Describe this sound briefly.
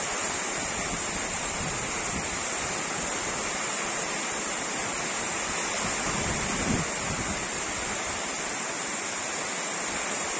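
Heavy tropical downpour with strong wind: the rain falls steadily and hard throughout.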